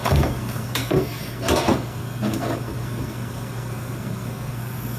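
Apple Magic Mouse's white cardboard box being opened, its lid sliding off the base in four or five short scraping rubs during the first few seconds, over a steady low hum.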